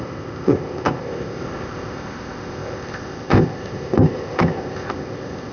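Chevy Cruze's Ecotec engine idling with a steady hum, while a car door is handled: several sharp clicks and clunks, with three in quick succession about halfway through as the rear door is unlatched and swung open.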